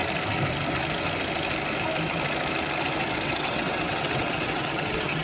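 FOXSEW FX-313 curved-needle blind stitch sewing machine running steadily as it stitches a double-faced cashmere hem.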